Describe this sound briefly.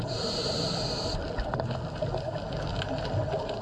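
Scuba breathing heard underwater through a regulator: about four short hissing inhales, with low bubbling exhales in between, over a steady underwater rumble and a faint steady hum.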